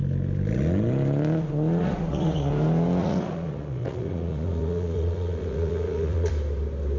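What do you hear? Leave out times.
Car engine revving as it pulls away.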